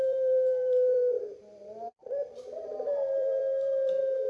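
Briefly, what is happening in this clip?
Caged collared dove of the puter pelung type, kept for its long drawn-out coo, cooing.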